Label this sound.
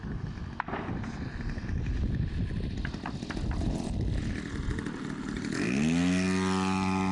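model airplane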